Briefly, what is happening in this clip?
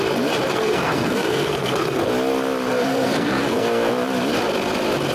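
KTM two-stroke enduro motorcycle engine, heard from a helmet camera, revving up and dropping back again and again as it is ridden along a trail, over steady wind and riding noise.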